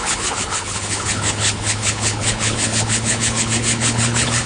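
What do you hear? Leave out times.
Cicadas chirring in a fast, even, pulsing rasp.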